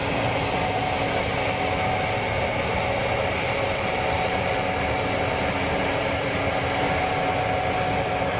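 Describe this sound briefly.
Gleaner S96 combine harvester working through soybeans at a steady pace: an even machine noise with several steady whining tones over it.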